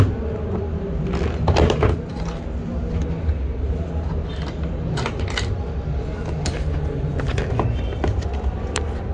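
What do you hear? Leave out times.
Light clicks and taps of plastic and wire as the coiled heating element of a Lorenzetti Duo Shower electric shower head is handled and worked out of its heater chamber.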